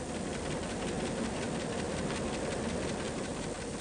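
Paper tape reader of an early valve computer running: rapid, steady clicking over a hiss.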